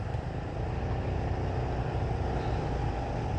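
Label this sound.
traffic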